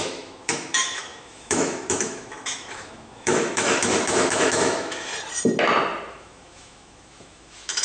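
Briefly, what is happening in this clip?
A hammer striking a sheet-metal repair panel clamped in a bench vise, bending and shaping it over the vise jaws. The blows come in several quick runs, with a few single strikes and short pauses between.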